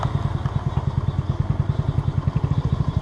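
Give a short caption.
Small single-cylinder motorcycle engine idling, with a quick, even pulse.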